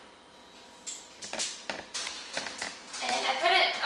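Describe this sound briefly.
Oven door opened and a metal baking sheet set onto the oven rack.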